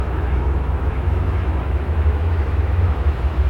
Jacksons Ln, Scarborough, UK - olivers mount road racing 2021 ...
bob smith spring cup ... twins group A practice ... luhd pm-01 mics to zoom h5 ...
22 May, 10:20